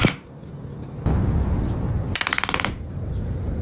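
Metal spoons lifted out of a sand mould with an iron hook: two short bursts of very rapid metallic rattling, one right at the start and one about two and a half seconds in, with a gritty scraping of sand between them.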